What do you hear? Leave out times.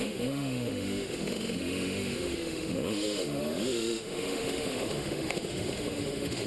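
Dirt bike engine under way, revving up and falling back again and again as the throttle is worked.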